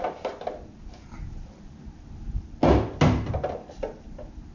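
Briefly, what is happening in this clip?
Hard plastic parts of a Picobrew Z step filter knocking and clicking as the hop containers are handled and set into the clear plastic tray.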